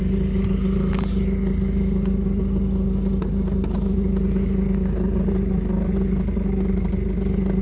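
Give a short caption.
Failing heater blower motor of a 2019 Skoda Superb running with a steady droning hum.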